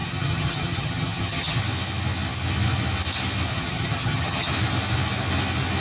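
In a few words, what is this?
computer mouse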